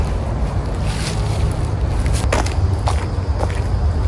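Footsteps crunching through dry fallen leaves, with a few short crackles in the second half, over a steady low rumble.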